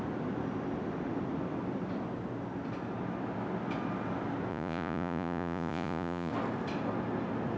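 Distant construction-site din: a steady low rumble with a few short, sharp clicks in the second half.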